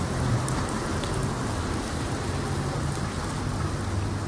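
Steady heavy rain falling, with the low drone of an approaching diesel train's engine underneath.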